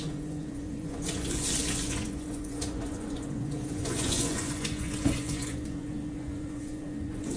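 Kitchen faucet running into a stainless steel sink as a cloth is rinsed and wrung under the stream, the splashing coming in surges; one sharp knock a little after five seconds in, and the water stops about six seconds in.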